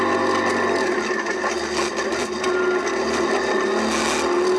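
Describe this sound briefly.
Rally car engine running hard, heard from inside the cabin while driving a gravel stage.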